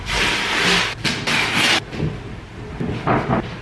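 A large rug being unrolled and dragged flat across a wooden parquet floor: several rustling, scraping sweeps in the first two seconds, then a few shorter rustles a little past three seconds.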